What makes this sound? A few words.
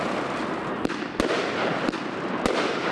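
fireworks cake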